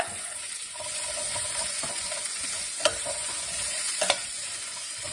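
Green beans and onion sizzling in hot oil in a stainless steel skillet while a spatula stirs them, scraping across the pan. The spatula knocks sharply against the pan three times.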